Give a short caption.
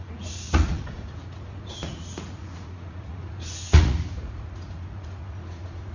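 Gloved punches and strikes landing on a hanging heavy bag: about half a dozen hard hits at irregular intervals, with fainter taps between them, over a steady low hum.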